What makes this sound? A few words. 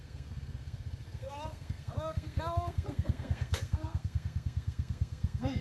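motor scooter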